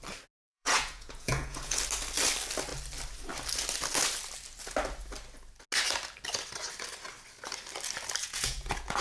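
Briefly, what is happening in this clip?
Cellophane wrap and cardboard of a trading-card box crinkling and tearing as it is opened, with cards being handled and stacked in irregular rustles and clicks.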